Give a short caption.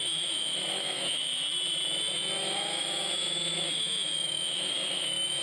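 FPV quadcopter's electric motors and propellers, heard from a GoPro mounted on the copter: a loud, steady high whine that wavers slightly in pitch as the copter flies.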